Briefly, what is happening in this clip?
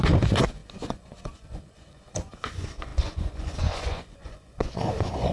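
Handling noise from the handheld recording device.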